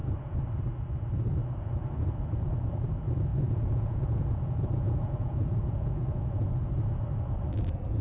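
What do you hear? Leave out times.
Steady low rumble with hiss from an outdoor wildlife webcam's microphone, with no distinct bird calls standing out.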